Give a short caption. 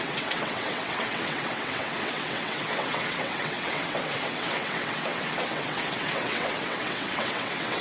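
Steady rain falling, an even hiss with a dense patter of fine drops.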